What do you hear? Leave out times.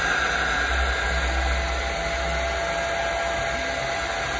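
IRT SmartCure handheld UV curing lamp running, its cooling fan giving a steady hiss with a faint hum while it cures UV putty.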